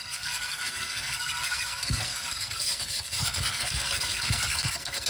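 Wire whisk beating eggs and sugar fast in a bowl: a steady scratchy swishing with a few low knocks.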